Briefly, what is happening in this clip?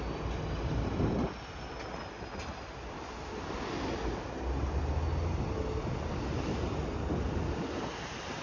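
Heavy diesel machinery running, a steady low rumble with metallic rattle.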